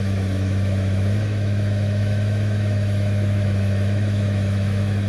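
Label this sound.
excavator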